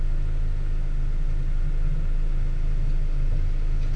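Car engine idling with a steady low rumble, picked up by a camera on an open-top car. Another car drives past close by near the end.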